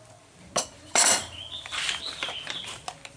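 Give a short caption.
A few knocks and clicks.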